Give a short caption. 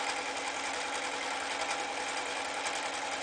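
Toyota 9090 electric sewing machine running and stitching through heavy fabric, with a steady motor tone over the stitching.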